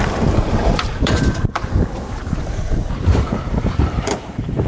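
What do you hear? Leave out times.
Skateboard wheels rolling over skatepark pavement with a steady rumble. Several sharp clacks of the board hitting the ground are spread through it.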